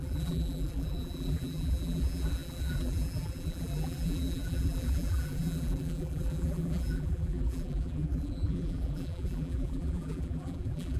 Soundscapes > Urban
metro ride through a small tunnel
A portion of a metro ride out of Newcastle. Recorded on a Zoom H2n.
city, newcastle, chatter, publictransport, metro, announcement, urbanlandscape, train, zoom